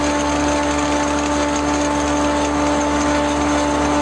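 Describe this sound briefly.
1885 Ober copying lathe running and machining an axe handle blank: an even, unbroken machine whir with a steady hum, with no clear knocks or changes.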